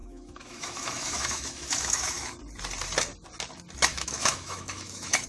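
Handling noise from small plastic toys being moved about: a rustling hiss for about two seconds, then a handful of sharp plastic clicks and taps.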